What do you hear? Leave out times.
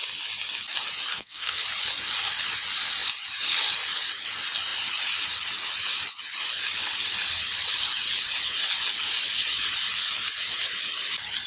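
Chicken kebab skewers, cherry tomatoes and green peppers sizzling in an oiled grill pan: a steady crackling hiss.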